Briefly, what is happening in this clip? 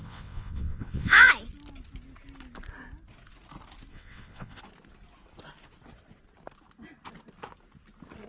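Shoes stepping and scuffing on loose limestone rock as hikers scramble up a steep rocky trail, with many sharp irregular clicks and a couple of low rumbles.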